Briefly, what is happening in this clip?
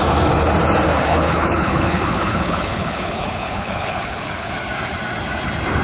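Jet airliner engines running.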